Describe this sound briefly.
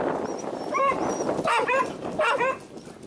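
A spaniel barking in short, high-pitched barks, about ten in all and often in quick pairs.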